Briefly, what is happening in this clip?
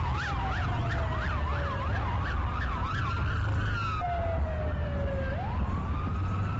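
Two or more police car sirens sounding at once.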